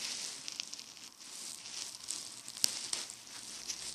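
Close rustling and scraping against carpet, with scattered sharp clicks, the loudest about two and a half seconds in.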